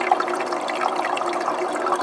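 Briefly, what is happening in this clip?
Portable 12-volt ice maker with water running and trickling over its ice-making prongs, a steady splashing over a steady hum. This is the water shot that drops the finished ice off the prongs before the cycle starts over.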